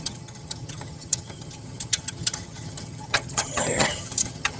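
Light plastic clicks and taps as fingers work a small wire connector into its socket on a laser printer's metal chassis: about ten irregular ticks, over a steady low hum.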